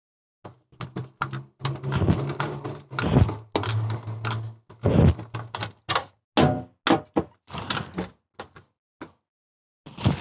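Screwdriver clicking and knocking against a stainless-steel RV cooktop as its mounting screws are loosened: a quick run of irregular taps and knocks, the loudest about six and a half seconds in.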